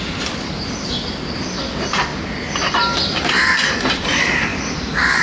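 Packaging being handled: a few clicks, knocks and rustles as the camping stove's box and plastic carry case are moved about. A bird calls in the background.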